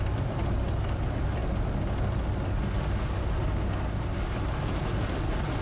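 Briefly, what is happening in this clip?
Dodge Power Wagon's 360 cubic-inch V8 running steadily on wood gas from a gasifier while the truck drives along, heard from inside the cab together with road noise.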